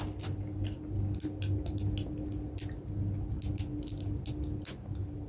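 Small clicks and handling noises from a screw-capped jar being twisted open, with one sharper click near the end, over a steady low hum.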